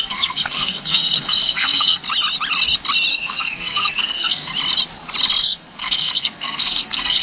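Nestling birds begging with rapid, high-pitched chattering calls in short runs, the hungry begging of chicks being fed at the nest.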